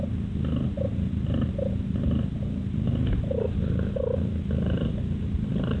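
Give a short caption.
Mother cat purring softly and steadily while her newborn kittens nurse.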